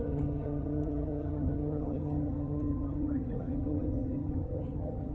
McDougall - Hunt, Detroit, MI 48207, USA - Heidelberg Project
3 September